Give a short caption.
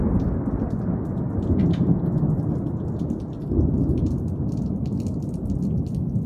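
Thunder.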